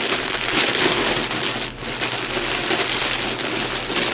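A shipping package being pulled open by hand, its wrapping crinkling and crackling, with a brief lull about two seconds in.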